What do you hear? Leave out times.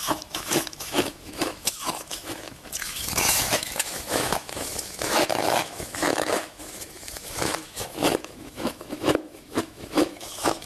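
A person biting and chewing chunks of compacted crushed ice: a continuous run of loud, irregular crunches and crackles.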